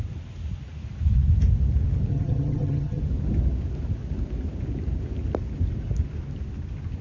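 Rolling thunder: a deep rumble that starts about a second in and slowly fades, over steady rain falling on the canal water. A single sharp tick about two-thirds of the way through.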